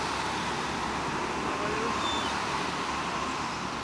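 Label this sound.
go-kart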